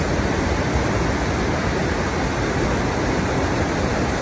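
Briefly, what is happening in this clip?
River water pouring over the small drops of a stepped riverbed, a steady rushing sound with no change.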